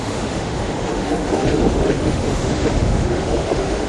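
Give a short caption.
Train of stainless-steel passenger cars passing close by: a steady rumble and clatter of wheels on rails that grows gradually louder.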